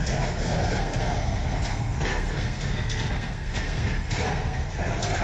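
Diesel earthmoving machinery, a CAT excavator and a tractor, running steadily with a few scattered knocks.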